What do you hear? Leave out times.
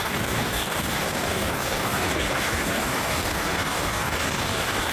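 A motorcycle riding along at speed: steady wind rushing over the microphone, mixed with the bike's engine and road noise.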